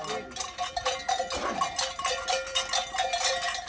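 Large metal cowbells (chocalhos) worn at the waist of a masked Chocalheiro, clanking continuously as he walks.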